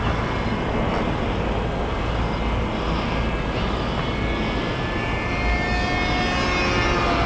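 Vortex electric RC plane's brushless motor and pusher propeller whining in flight, a thin tone that drifts slowly up and down in pitch and grows clearer in the second half, over a steady low rumble.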